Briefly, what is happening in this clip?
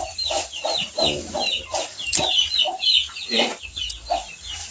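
Chickens clucking in a quick, steady run of short calls, with a couple of sharp knocks.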